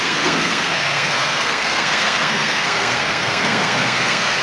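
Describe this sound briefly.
H0-scale model freight train of VTG tank wagons rolling along the track: a steady, rain-like rolling noise of many small metal wheels on the rails.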